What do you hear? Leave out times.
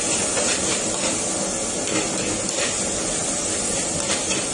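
Minced garlic and onion frying in oil in a steel wok, a steady loud sizzle, with a metal ladle scraping and clinking against the wok as it stirs.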